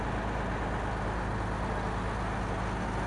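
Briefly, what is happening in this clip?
Leyland O.680 Power Plus six-cylinder diesel engine idling steadily, heard from outside the bus.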